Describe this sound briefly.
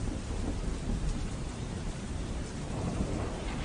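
Steady heavy rain with rolling thunder.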